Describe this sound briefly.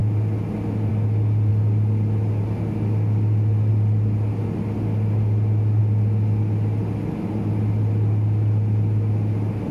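Cabin drone of a BAe Jetstream 32's twin Garrett TPE331 turboprops in the climb after takeoff.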